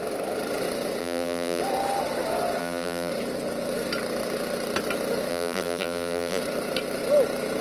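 Passenger train pulling away, its locomotive's engine running steadily. A string of sharp clicks from the wheels over rail joints comes in the second half, with a few brief squeals.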